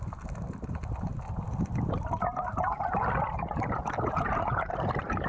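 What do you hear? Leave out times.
Underwater sound at a freediver's camera: muffled water washing and gurgling with irregular low thumps.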